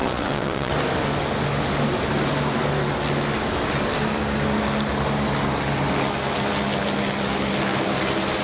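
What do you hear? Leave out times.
Long freight train of loaded steel-coil wagons rolling across an elevated rail viaduct: a loud, steady rumble and clatter of wheels on rails.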